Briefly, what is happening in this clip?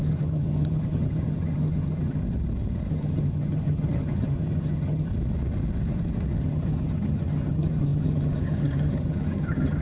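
Steady low roar of a Boeing 737-800 heard from inside the passenger cabin during the climb after takeoff: engine noise and rushing airflow at an even level.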